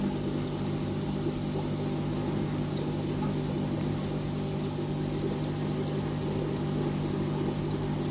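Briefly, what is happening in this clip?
Steady electrical hum of an aquarium pump with a faint watery hiss.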